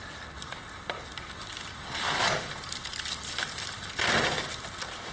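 A rough, granular cast slab scraping and grating against a gritty surface as it is lifted and shifted: two gritty scrapes about two seconds apart, the second a little louder.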